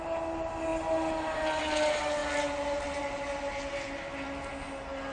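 A steady engine drone whose pitch sinks slowly, over a low rumbling hiss.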